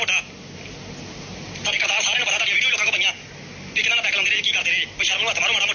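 A person speaking in several short stretches with pauses between, the voice thin and tinny like audio heard over a telephone.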